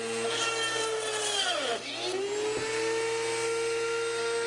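Benchtop drill press running at speed while it drills a hole through an aluminium heat sink and diecast aluminium box. Its motor whine dips sharply in pitch about one and a half seconds in and recovers, then winds down near the end as the press is switched off.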